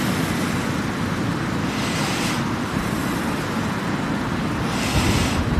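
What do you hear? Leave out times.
Strong gale-force wind buffeting the microphone with a steady low rumble. Water swishes in a shallow puddle as a hand rubs a muddy coin clean, in three short splashy bursts.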